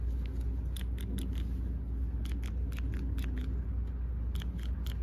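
DeWalt XRP cordless drill trigger switch being worked by hand, giving a series of small sharp clicks in irregular runs of two to four, over a steady low hum.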